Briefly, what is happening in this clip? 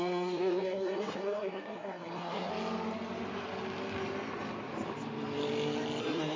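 Endurance race cars' engines running at speed on track, several passing in turn, their engine notes sliding down in pitch as they go by.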